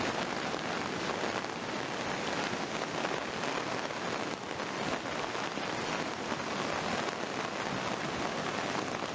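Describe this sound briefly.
Heavy rain pouring steadily onto a paved road and surrounding trees, blended with the rush of a flooded, overflowing river.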